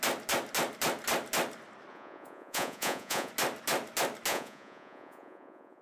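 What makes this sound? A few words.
rifle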